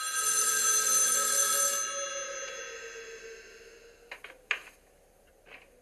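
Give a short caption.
A telephone's bell ringing.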